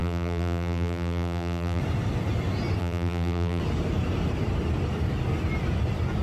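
Airliner cabin noise: a steady low rumble of engines and rushing air.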